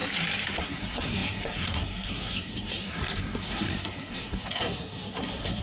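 Scattered soft knocks, slaps and scrapes of hand plastering: wet plaster scooped from below and pressed onto a wall by a gloved hand. A faint steady hum runs underneath.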